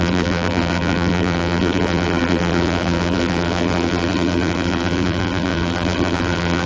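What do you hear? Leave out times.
Diesel freight train passing.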